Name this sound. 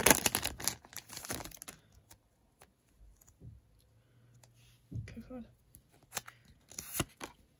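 foil wrapper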